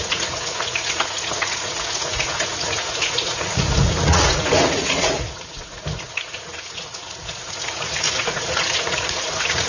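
Breaded ground-chicken patties deep-frying in hot oil, a steady crackle and sizzle of many fine pops. A few loud knocks come about three and a half to four and a half seconds in, and the sizzle eases off briefly after them.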